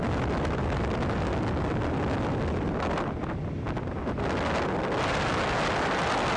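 Loud wind buffeting the microphone on a moving small boat, a steady rumbling rush that swells and eases, with the boat's running noise under it.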